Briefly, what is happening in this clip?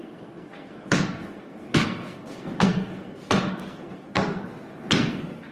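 Basketball dribbled on a wooden plank floor.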